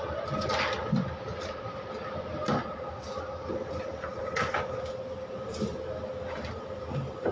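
A steady machine hum holding two tones, with scattered knocks and clatter from fish being handled in a plastic crate.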